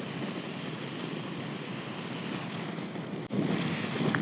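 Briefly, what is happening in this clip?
Wind rushing over the microphone of a Honda VFR800 motorcycle under way, with engine and road noise underneath.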